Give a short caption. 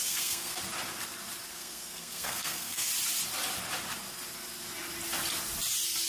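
Vertical form-fill-seal packaging machine running through its bag cycle.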